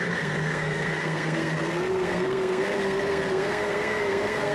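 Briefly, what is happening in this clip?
Dirt modified race car's V8 engine at racing speed, heard from inside the car. Its pitch swells and drops again and again as the throttle is worked, with a steady high whine and rushing wind and road noise over it.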